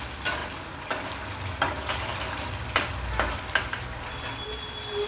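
Schezwan chutney (soaked-chilli and garlic paste) sizzling in oil in a stainless steel pan while a steel spatula stirs it continuously, with a few sharp knocks and scrapes of the spatula against the pan.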